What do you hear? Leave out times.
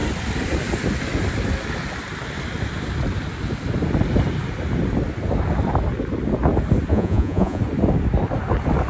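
Wind buffeting the phone's microphone, rising and falling unevenly, over the noise of a city street.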